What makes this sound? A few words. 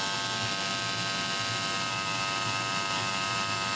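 tattoo machine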